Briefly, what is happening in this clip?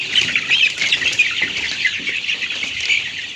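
A crowded flock of young desi chickens and Indian Runner ducklings calling all at once, a dense, high-pitched peeping and clucking chatter.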